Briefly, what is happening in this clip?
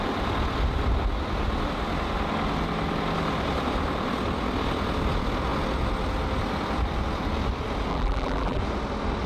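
Shunting locomotives running slowly in a railway yard, with a steady low engine rumble.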